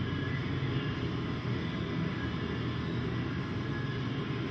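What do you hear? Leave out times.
Steady low mechanical rumble, even in level with no distinct knocks or clicks.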